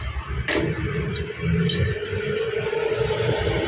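Metal clinking and scraping as the steel piston rod with its gland nut is drawn out of a Swaraj tractor's power steering cylinder, with one sharp clink about a second in and a few lighter ticks after.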